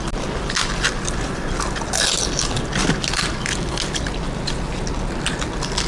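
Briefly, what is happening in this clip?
Crisp fried panipuri (fuchka) shells crunching as they are cracked open and bitten.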